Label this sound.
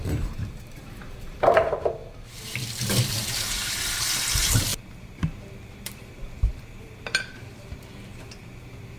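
water tap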